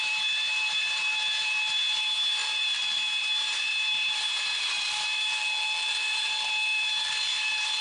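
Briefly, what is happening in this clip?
Ryobi belt sander running with a steady high whine as it sands a poplar and alder end-grain board.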